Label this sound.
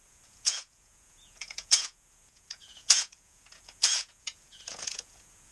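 impact wrench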